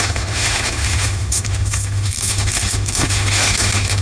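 Knife peeling the rind off a sugarcane stalk: a series of irregular sharp scrapes and cracks as strips of rind tear away.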